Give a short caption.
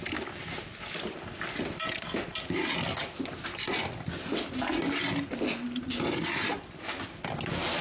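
Metal ladle stirring and scraping inside an aluminium pot of thick āsh soup, with repeated clinks against the pot's sides.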